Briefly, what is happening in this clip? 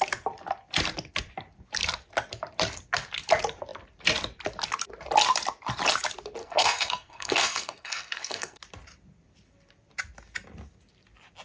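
Slime being squeezed and pressed by hand.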